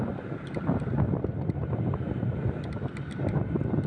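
Wind buffeting the microphone on a moving motorcycle, over the low run of the engine and road noise from the rough dirt road, with scattered small clicks and rattles.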